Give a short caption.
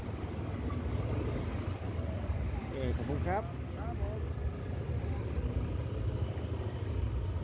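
Motorcycle ride heard from the pillion seat.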